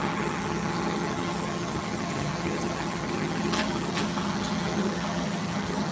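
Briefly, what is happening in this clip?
Steady hum and hiss of running aquarium equipment, a pump or filter, with a few faint clicks.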